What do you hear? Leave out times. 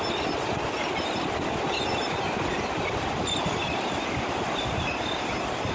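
Steady surf and wind noise rushing on the microphone, with scattered short, high chirps throughout.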